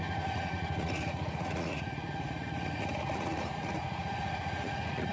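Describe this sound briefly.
Electric mixer running at a steady whine while it whips pancake batter.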